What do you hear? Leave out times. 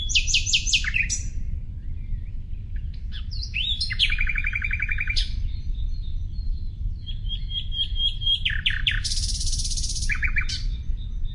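Birdsong.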